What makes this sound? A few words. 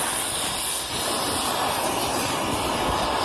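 torch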